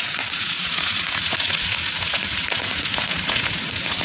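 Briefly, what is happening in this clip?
Hot sizzling plate of fried chicken wings and rice, with butter melting on the metal, giving a faint, steady sizzle with scattered small pops and crackles.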